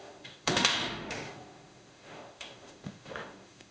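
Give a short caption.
Irregular clicks, taps and scrapes of small metal and plastic parts being handled as an electric fuel pump and its wiring are fitted onto a fuel-tank sending unit.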